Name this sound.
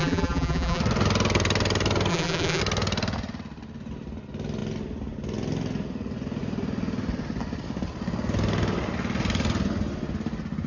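mini bike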